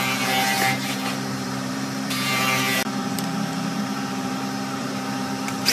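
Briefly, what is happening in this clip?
A steady machine hum from a running workshop motor, broken by several short bursts of scraping and clatter as a metal lathe faceplate and its screws are handled on a wood blank.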